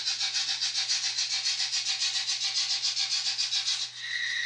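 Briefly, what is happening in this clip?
Model train rolling on the layout's track.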